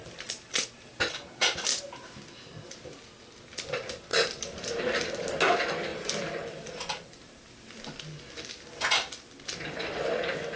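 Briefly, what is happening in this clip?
Plastic Rubik's-type puzzle cube being twisted by hand: irregular clicks and clacks as the layers turn.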